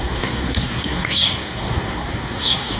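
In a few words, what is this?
outdoor ambience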